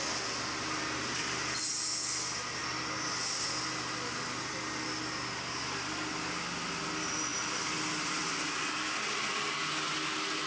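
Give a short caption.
Steady running noise of PVC pipe extrusion line machinery: a constant mechanical hum with a few steady tones under a broad hiss.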